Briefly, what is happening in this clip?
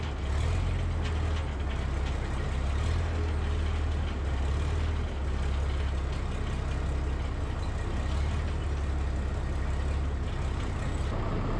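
John Deere tractor engine running steadily as it drives a Patz vertical TMR feed mixer, whose side conveyor is discharging feed into the bunk. The sound is a continuous low engine drone mixed with steady machine and feed noise.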